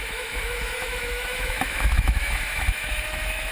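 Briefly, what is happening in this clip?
Go-kart motor whining while racing.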